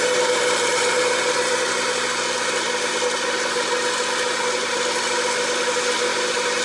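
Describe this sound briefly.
Electric hot-air popcorn popper running.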